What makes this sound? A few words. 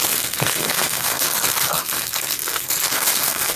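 plastic bag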